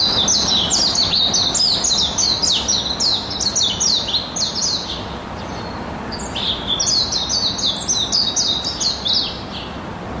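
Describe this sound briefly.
Birdsong.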